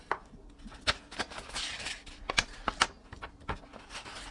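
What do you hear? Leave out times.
Cardboard box being opened by hand: a utility knife slitting the packing tape, cardboard flaps and paper rubbing and rustling, with many sharp clicks and taps from handling.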